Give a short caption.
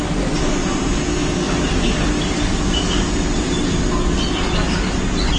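Düsseldorf SkyTrain suspended monorail running: a steady low rumble with a constant hum.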